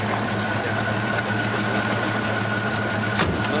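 A vintage car's engine idling steadily, with a single knock about three and a half seconds in.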